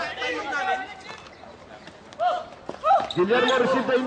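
Men's voices calling out during play, with a few sharp knocks of a basketball bouncing on a hard outdoor court a little under three seconds in.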